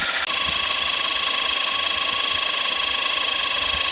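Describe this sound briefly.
The small electric motors of a popsicle-stick tandem-rotor model helicopter whining steadily as they spin its two rotors.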